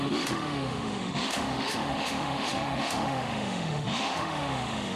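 Mercedes-AMG engine being revved, its pitch falling again and again as the revs drop, with sharp exhaust pops and cracks several times a second.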